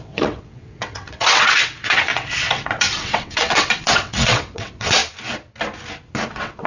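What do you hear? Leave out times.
Thin aluminium sheet, cut from a large printed drink can, crinkling and crackling as it is handled and flexed, in an uneven run of sharp crackles.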